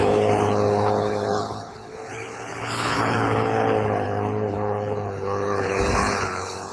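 Supercharged, fuel-injected engine of a Toyota Hilux burnout truck held at high revs during a burnout. The revs drop briefly about one and a half seconds in, climb again and ease off near the end.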